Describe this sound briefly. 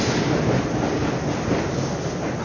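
R62A subway train pulling into an elevated station and running close past, its wheels clattering over rail joints in a steady run of clicks.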